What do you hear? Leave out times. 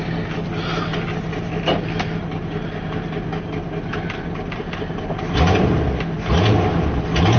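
1984 Chevy C10's 305 small-block V8 idling steadily, heard from inside the cab.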